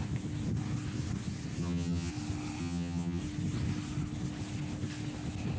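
Chalkboard eraser rubbing back and forth across a chalkboard, wiping off chalk writing in repeated, irregular scrubbing strokes.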